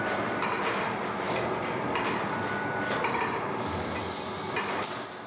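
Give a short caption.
Aluminium grill-making machine running, its steel rollers drawing many thin aluminium strips through.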